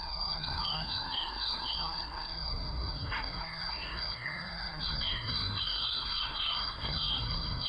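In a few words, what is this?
insects and birds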